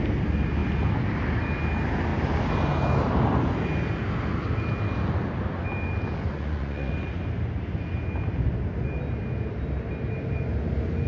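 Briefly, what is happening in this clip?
Road traffic.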